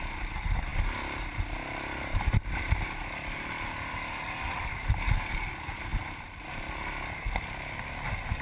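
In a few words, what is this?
dirt bike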